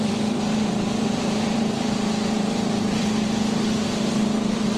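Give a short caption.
Boat engine running with a steady, unbroken hum, over a rushing noise of wind on the microphone.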